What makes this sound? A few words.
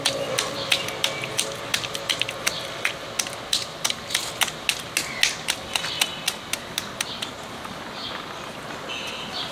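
clicks and crows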